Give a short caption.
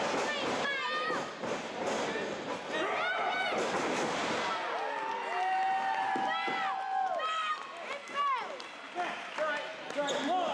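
Wrestlers slamming onto the ring canvas with repeated thuds. Spectators shout and cheer over it.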